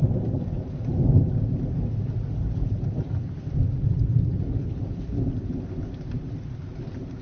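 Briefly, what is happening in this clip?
Steady rain with a long rolling rumble of thunder.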